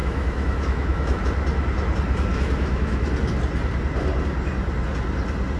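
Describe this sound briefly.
Freight train cars rolling past on the rails, a steady rumble with the clicking of wheels over rail joints.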